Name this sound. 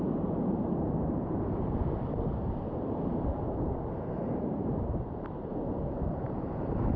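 rapids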